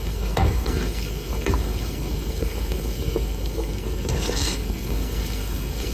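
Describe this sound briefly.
Falafel deep-frying in hot oil, a faint steady sizzle, with a few light clicks of a metal slotted spoon against the pan.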